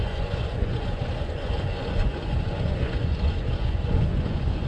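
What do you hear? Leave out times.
Wind buffeting the microphone of a camera carried on a moving fixed-gear bicycle, a steady gusting rumble over road and traffic noise.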